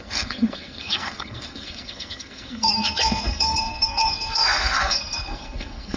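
A goat being hand-milked into a metal pot: from about halfway in, squirts of milk strike the pot in a quick rhythmic run, and the pot rings with a metallic ping.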